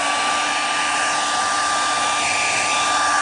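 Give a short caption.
Handheld hair dryer running on high.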